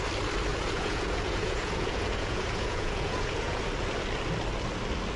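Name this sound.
fountain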